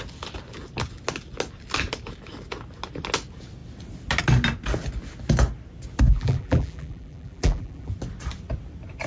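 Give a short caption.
Paper planner pages and sticker sheets being handled on a desk: scattered rustles, light taps and clicks.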